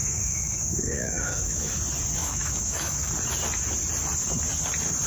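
Steady high-pitched insect chorus in summer greenery, with faint scattered steps as the person filming walks along the house.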